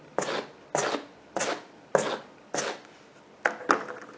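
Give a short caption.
Wire-bristle slicker brush raking through crochet yarn loops in quick repeated strokes, about ten scratchy swipes, combing the yarn out into fuzz.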